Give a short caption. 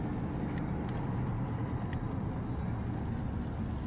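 Car driving, its engine and tyre noise heard from inside the cabin as a steady low rumble.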